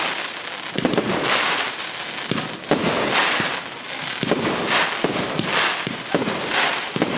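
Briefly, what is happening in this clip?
Aerial fireworks display, with shells going off in a rapid, unbroken run of bangs and crackling.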